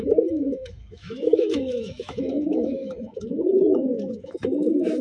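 Several domestic pigeons cooing, their low calls following and overlapping one another, with a few light clicks among them.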